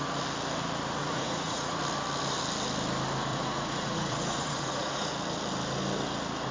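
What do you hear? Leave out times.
A Red Roo SHP400 stump grinder's Kohler petrol engine running at working speed while its cutter wheel grinds through a date palm stump, throwing out chips. The sound is a continuous engine drone mixed with grinding, dipping slightly in level a few times.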